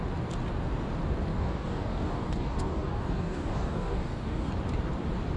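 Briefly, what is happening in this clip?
Steady rushing of water pouring through a dam spillway, an even, unbroken noise.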